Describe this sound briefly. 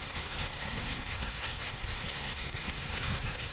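Electric arc welding a fillet joint on steel.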